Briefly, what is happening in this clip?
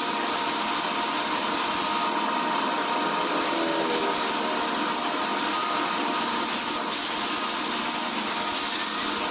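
Wood lathe running with a tool or sandpaper held against the spinning wood: a rough, continuous scraping hiss over a steady motor hum, broken by frequent small clicks.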